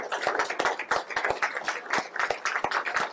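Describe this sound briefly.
Audience applauding.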